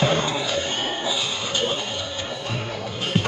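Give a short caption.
Badminton doubles rally on a wooden indoor court: rackets striking the shuttlecock with sharp clicks, shoes squeaking, and feet thudding on the floor at irregular moments throughout.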